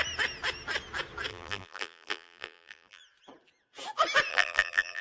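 Rapid high-pitched laughter: short syllables that rise and fall, about four or five a second. It thins out and stops briefly a little after three seconds in, then bursts out again near the end.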